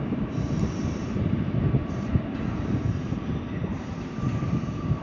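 R179 subway train pulling away into the tunnel: a steady rumble of wheels on rail as it recedes, with a faint steady high whine above it.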